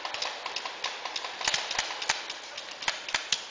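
Paintball markers firing: an irregular string of sharp pops, a few a second, over a steady hiss.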